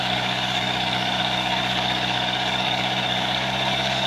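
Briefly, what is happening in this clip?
Kubota U50 mini excavator's V2203 four-cylinder diesel engine running steadily as the machine travels on its tracks, with a few short clunks.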